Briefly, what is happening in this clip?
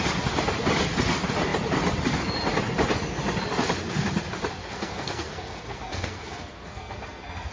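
A container freight train hauled by a JR Freight EF210 electric locomotive passes close by.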